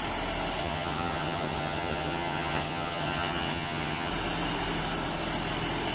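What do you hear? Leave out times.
John Deere 5405 CRDI tractor's common-rail diesel engine running steadily under load in creeper gear, driving a Shaktiman Tusker rotary tiller through the PTO as it mulches banana stumps. The engine and tiller make one even, unbroken machine noise.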